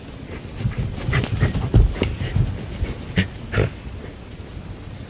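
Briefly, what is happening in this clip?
A dog making a series of short, sudden sounds while playing with a soft teddy bear held in its mouth.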